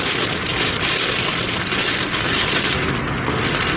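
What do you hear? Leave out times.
Plastic bag of bean sprouts crinkling and rustling as it is handled and the sprouts are emptied into a frying pan.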